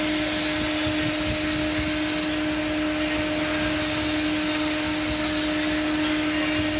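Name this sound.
water pouring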